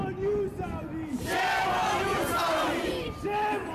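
A crowd of protesters shouting slogans together, loud, with the shouting swelling about one and a half seconds in.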